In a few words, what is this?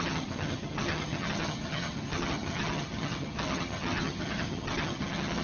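freight train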